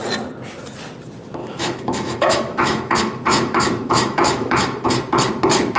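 Quick repeated strokes of a hand-held edge tool scraping and smoothing wood, about three a second, starting a couple of seconds in after a near-quiet start. It is taking a little more off the curved midsection of a small wooden saw holder.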